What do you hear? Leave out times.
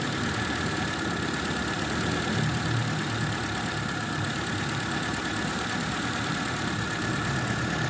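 Carburetted Mitsubishi Lancer four-cylinder engine idling steadily and quietly, freshly tuned up and running shortly after a cold start.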